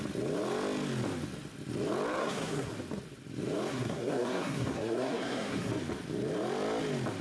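Yamaha YZF-R1 crossplane inline-four revved repeatedly in neutral through an Akrapovic slip-on exhaust with no baffle and no valve: about seven throttle blips, each rising in pitch and falling back.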